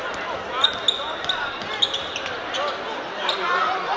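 Basketball bouncing on a hardwood gym floor, a few sharp bounces, over steady crowd chatter in the gym, with a brief high squeak about a second in.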